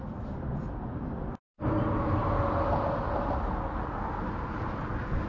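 Steady road-traffic noise from vehicles on the bridge, with a brief cut to total silence about one and a half seconds in.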